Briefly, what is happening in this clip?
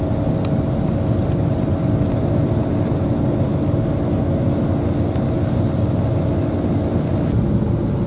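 A steady low mechanical drone with a constant hum.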